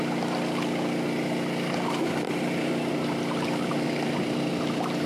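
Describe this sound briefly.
Steady hum of a motor running at constant speed, with a few brief splashes from a dog wading in shallow water.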